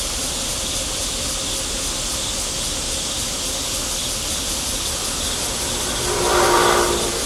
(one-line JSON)
{"title": "社子溪, Yangmei Dist., Taoyuan City - Next to the stream", "date": "2017-08-11 18:31:00", "description": "Next to the stream, Traffic sound, Insects, Cicadas, The train passes by, There is factory noise in the distance, Zoom H2n MS+XY", "latitude": "24.92", "longitude": "121.11", "altitude": "126", "timezone": "Asia/Taipei"}